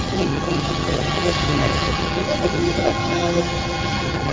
Poznan, UAM Campus. - drone testing
a couple playing with a small, agile drone. they are flying it over the campus and back. just testing how it works I guess. the sound of drones becomes more and more recognizable and common. something that was not known just a few years ago.
about 50m away a guy is teaching other guy how to ride roller skates, you can clearly hear their conversation, muffled only by the sound of a truck and the drone
(roland r-07)
Poznań, Poland, 24 March